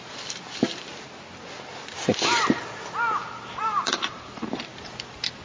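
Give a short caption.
Sharp clicks and rattles of coffee beans being tipped into a hand coffee grinder.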